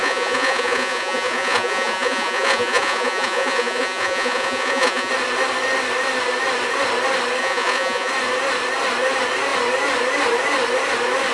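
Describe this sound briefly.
Countertop blender running an automatic smoothie cycle on a thick protein shake thinned with extra almond milk. The motor starts at a lower speed.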